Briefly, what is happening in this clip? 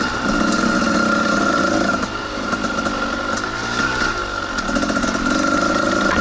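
Two-stroke dirt bike engine ridden on a trail.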